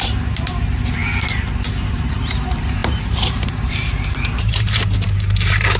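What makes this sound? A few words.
clicks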